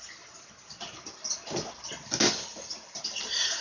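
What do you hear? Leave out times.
Handling noise: a few sharp clicks and knocks.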